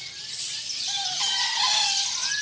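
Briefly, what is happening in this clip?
Chorus of many caged songbirds singing and twittering at once: a dense, high, continuous chatter. A few louder whistled calls, gliding up and down in pitch, stand out now and then.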